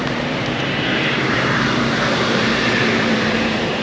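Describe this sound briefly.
A distant engine drone passing.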